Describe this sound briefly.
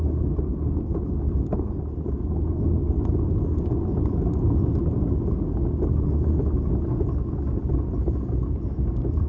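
Steady wind rush and road rumble picked up by a handlebar-mounted action camera on a moving ride, with a low hum.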